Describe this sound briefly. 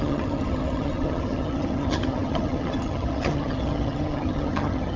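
JCB 3DX backhoe loader's diesel engine running steadily under load as the backhoe digs and swings, with a few sharp knocks from the bucket and soil.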